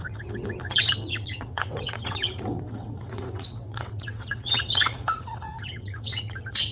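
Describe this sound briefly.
Budgerigar chirping and chattering in short bursts while pecking at a wooden spinning toy, with scattered sharp clicks and rattles from its plastic balls, which have bells inside, as the beak strikes them and they turn; the clicks are the loudest sounds.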